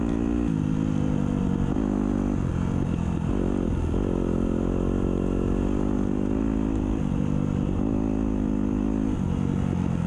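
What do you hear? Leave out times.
Dirt bike engine heard close up from the bike, revving hard under race load, its pitch rising and falling over and over with throttle and gear changes.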